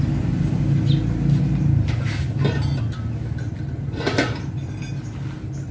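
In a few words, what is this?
metal tools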